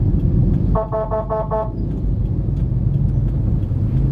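A vehicle horn sounds a quick run of about five short toots about a second in, over the steady low rumble of engines and traffic.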